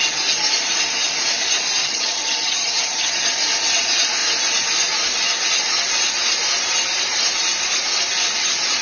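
Cormorant CR600 Electric coffee roaster running mid-roast: a steady rattling hiss of beans tumbling in the turning drum, with the air flow. No first-crack pops yet; the beans are still well below first-crack temperature.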